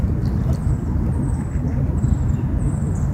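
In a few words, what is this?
outdoor ambience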